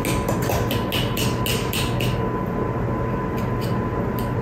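Fork clicking and scraping against a glass mixing bowl while stirring a butter, egg and brown-sugar mixture, about four light clicks a second, stopping about two seconds in.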